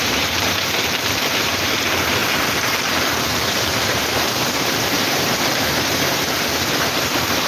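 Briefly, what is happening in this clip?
Heavy rain pouring down steadily and loudly, with runoff water rushing along the flooded street.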